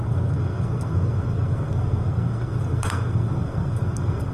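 A single sharp click about three seconds in, with a few faint ticks, as a Google Pixel XL flex-cable connector is pressed home onto its main-board socket. A steady low hum runs underneath.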